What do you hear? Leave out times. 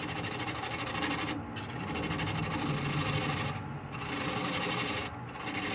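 Gouge cutting the tenon off the bottom of a spalted birch bowl spinning on a wood lathe.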